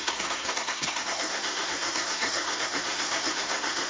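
Twin-turbo Fox-body Mustang engine being started, with a rapid, even pulse.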